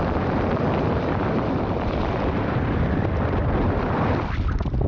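Loud, steady wind buffeting the microphone from the airflow of a paraglider in flight, a heavy rumble with hiss over it. The hiss thins out briefly near the end.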